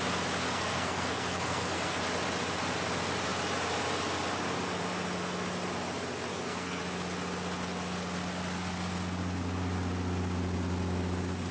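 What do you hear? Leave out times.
Cummins QST30 V12 diesel engine of a 750 kW standby generator set running steadily at constant speed, a loud, even low drone. A thin steady high whine sits above it.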